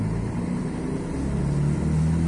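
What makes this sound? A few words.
bus engine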